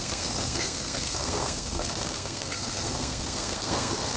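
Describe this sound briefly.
Stir-fry vegetables sizzling in a frying pan over an open fire as they are stirred: a steady hiss with faint scattered ticks.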